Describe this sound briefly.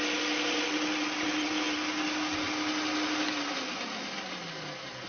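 Parkside bench drill press running at a steady speed with a steady hum.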